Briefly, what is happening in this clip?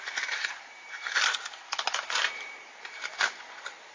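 Thin clear plastic bottle crackling and crinkling in irregular snaps as hands squeeze and work it around a plant's bare roots.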